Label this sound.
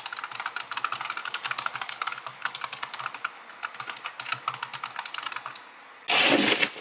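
computer keyboard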